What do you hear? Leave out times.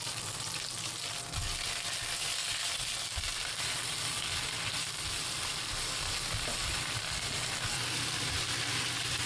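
Shredded cabbage sizzling as it is stir-fried in goose fat, with a plastic spatula stirring and scraping through it in the pan.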